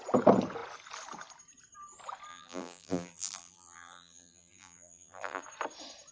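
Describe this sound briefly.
Wet nylon gill net being hauled hand over hand into a small boat: water splashing and dripping off the net.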